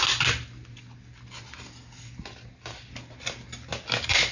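Plastic rivets on an HP Pavilion X360 laptop palm rest snapping as the keyboard back plate is pried away from it. There are two sharp pops about half a second in and two more near the end.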